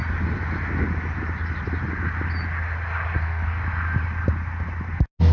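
Distant farm tractor pulling an anhydrous ammonia applicator across a field: a low, steady drone with a couple of faint high chirps over it. Near the end it cuts to the much louder, steady engine drone heard inside a tractor cab.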